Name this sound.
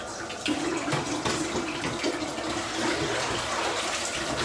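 water tap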